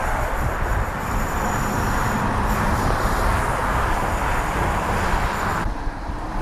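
Road traffic passing on the highway bridge alongside, a steady tyre-and-engine hiss, with wind rumbling on the microphone. The hiss drops suddenly about five and a half seconds in.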